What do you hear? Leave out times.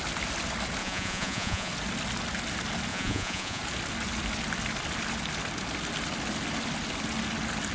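Water of a park fountain splashing and pouring steadily.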